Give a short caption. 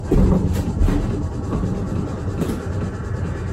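Feet thudding and scuffing on a thin exercise mat over carpet as a person jumps the feet in and out from a plank.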